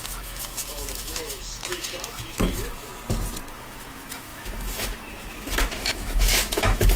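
Trading cards and card packs being handled on a tabletop: scattered taps, rustles and knocks, with the loudest cluster of knocks a little before the end.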